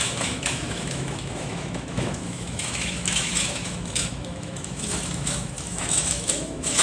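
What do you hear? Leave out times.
A courier bag crinkling and tearing as it is pulled and ripped off a cardboard box, in irregular rustles and rips.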